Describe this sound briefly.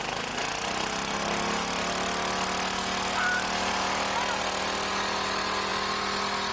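Small petrol engine running steadily and loudly at an even speed.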